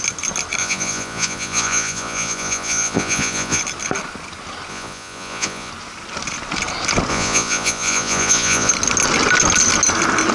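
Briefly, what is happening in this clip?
Mountain bike rattling along a bumpy dirt singletrack: a constant metallic jangle from the bike's loose parts, with scattered sharp knocks as the wheels hit bumps.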